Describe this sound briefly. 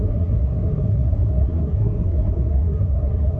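Cabin sound of an Embraer 175 with its GE CF34 turbofan engines running: a steady whine of held tones over a heavy rumble.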